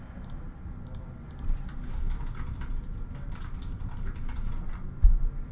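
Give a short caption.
Irregular light clicks of computer keyboard typing and mouse clicking, as a randomizer is set up and run.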